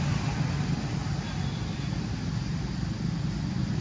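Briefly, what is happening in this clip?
Steady low rumble of outdoor background noise, such as wind on the microphone or distant traffic, with no clear animal calls standing out.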